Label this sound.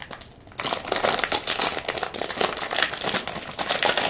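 plastic bag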